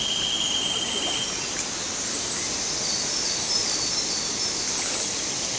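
Fast-flowing river rushing over rocks, a steady rush of water. A high, steady insect buzz sounds over it for about the first second and a half.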